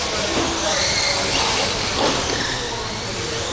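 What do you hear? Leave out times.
Echoing indoor hall noise with a murmur of distant voices and faint rising and falling whines of electric RC trucks on the track.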